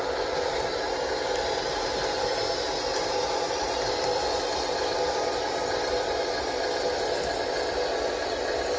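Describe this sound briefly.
Small electric motors of RC model excavators whining steadily while they work, with a light mechanical rattle.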